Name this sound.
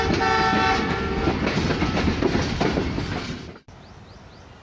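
train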